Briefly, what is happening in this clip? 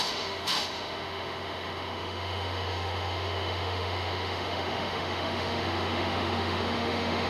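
Two General Motors 3000 hp diesel-electric passenger locomotives idling at a standstill.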